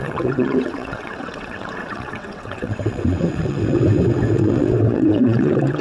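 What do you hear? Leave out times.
Scuba diver breathing through a regulator underwater.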